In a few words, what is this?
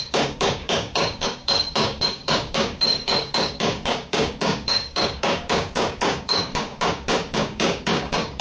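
hammer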